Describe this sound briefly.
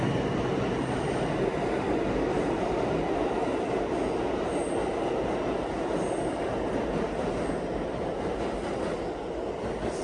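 R142 subway train pulling out of the station. Its electric motors whine in tones that climb in pitch as it gathers speed, under a heavy rumble of wheels on rail. The sound peaks as the cars pass.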